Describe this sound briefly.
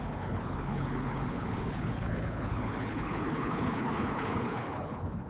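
Road traffic: several cars passing one after another, with a Skoda 14Tr17/6M trolleybus approaching.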